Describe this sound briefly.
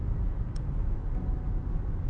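Steady road and engine noise inside a moving car's cabin: an even low rumble with no change in pace.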